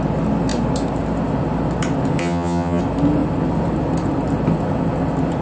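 Steady background hum with a few faint, light clicks scattered through it.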